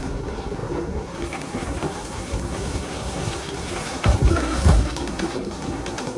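Low cooing of a bird, with a couple of low thumps about four and five seconds in.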